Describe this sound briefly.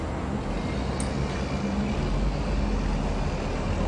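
Electric multiple-unit commuter train running past on electrified main-line track.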